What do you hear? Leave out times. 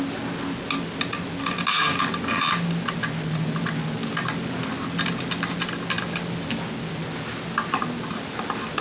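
Metal clicks and clinks of a storm-door pull handle and its screws against an aluminium door frame section, with a screwdriver driving a screw into the handle.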